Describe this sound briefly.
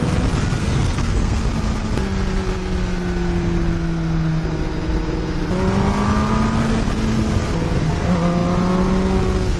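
Kawasaki ZX-10R's inline-four engine running hard under way, its pitch climbing and falling again and again as the throttle is worked.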